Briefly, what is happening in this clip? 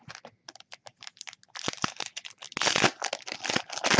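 Foil trading-card pack wrappers being torn open and crumpled by hand, in about six separate bursts of crinkling and tearing with short pauses between them.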